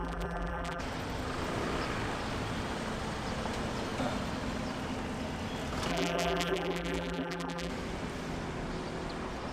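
Steady outdoor city ambience with road traffic noise. It swells louder for about a second around six seconds in.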